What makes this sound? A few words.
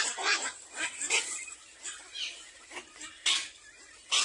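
animal call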